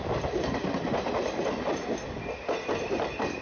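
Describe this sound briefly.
An oncoming train's locomotive sounds its horn as it closes in and passes.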